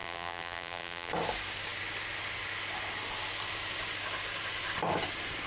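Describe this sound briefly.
Grated onion, garlic and courgette sizzling steadily in olive oil in a frying pan, with three sharp knocks of a chef's knife cutting through a yellow bell pepper onto a wooden cutting board.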